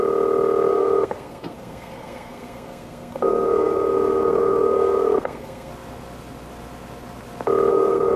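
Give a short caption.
A telephone ringing, five rings in all.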